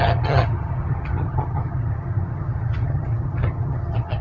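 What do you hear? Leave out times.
Chickens clucking.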